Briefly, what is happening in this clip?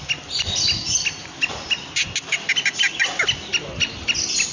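White-plumaged black francolin in a cage calling.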